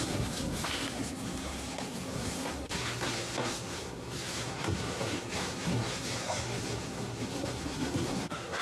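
Towel rubbing over a wet Standard Poodle's coat: faint, soft scrubbing with a few small knocks and a short louder rustle near the end.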